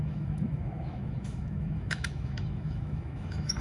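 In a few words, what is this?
screws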